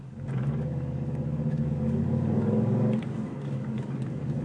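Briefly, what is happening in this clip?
Audi 80 quattro's 2.3-litre five-cylinder engine heard from inside the cabin.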